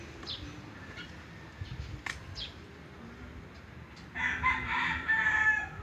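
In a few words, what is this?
rooster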